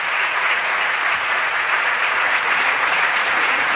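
Sustained applause from many people clapping, steady throughout.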